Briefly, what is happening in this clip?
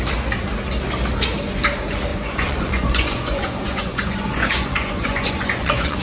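Pigs moving and nosing about on a wet concrete pen floor: a scatter of small wet clicks and ticks over a low rumble.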